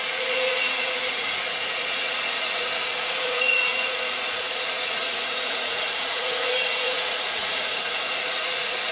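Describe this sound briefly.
Cosen L623AX 4-axis CNC woodworking machine's spindles running at speed, milling and drilling a wooden table leg.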